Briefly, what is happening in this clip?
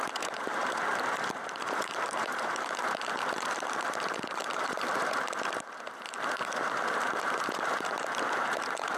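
Heavy rain striking a Contour action camera and the pavement around it.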